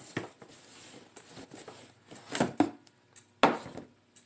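Sneakers being handled in and lifted out of a cardboard shoebox: scattered rustling and scraping, with two sharper knocks about two and a half and three and a half seconds in.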